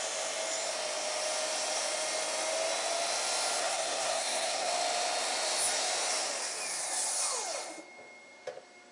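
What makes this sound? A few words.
mitre saw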